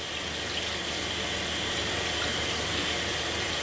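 Tap water running steadily from a sink faucet and splashing over a hand held under the stream as it is rinsed.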